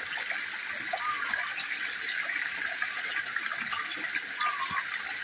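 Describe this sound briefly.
Steady splashing and trickling of water falling into a garden fish pond.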